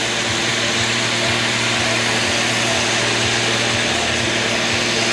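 John Deere farm tractor's diesel engine running steadily at low revs while hitched to a tractor-pulling sled.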